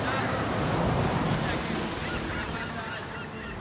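Outdoor ambience at sea: wind and water noise with a low steady hum and a scatter of short, high calls over it, getting gradually quieter toward the end.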